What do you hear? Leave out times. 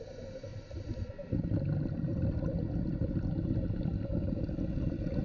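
Underwater breathing of a scuba diver on a regulator.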